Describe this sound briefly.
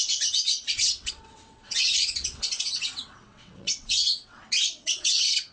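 A flock of caged peach-faced lovebirds chattering: rapid, shrill chirps in dense bursts that run almost without a break, with short pauses between them.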